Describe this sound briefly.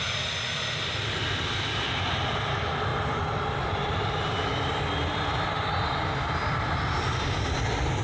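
The twin rear-mounted turbofan engines of a Learjet business jet spool up for take-off.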